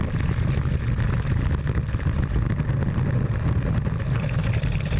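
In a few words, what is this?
water rush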